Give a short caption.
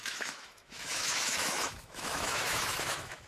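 Slalom skis carving through snow, a scraping hiss of the edges that swells loud with each of three turns.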